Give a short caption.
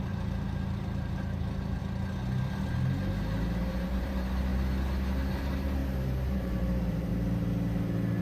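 Suzuki Swift Sport ZC33S's turbocharged 1.4-litre four-cylinder engine pulling away slowly in low gear, with the revs climbing and easing off a few times.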